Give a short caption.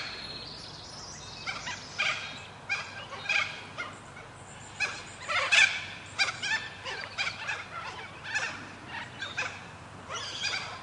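A flock of white cockatoos calling, many harsh screeching squawks overlapping and repeating, some of them loud.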